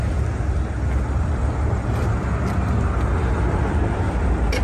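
Steady low background rumble. Near the end come a few sharp metallic clicks as a battery terminal clamp is worked onto a new car battery's post.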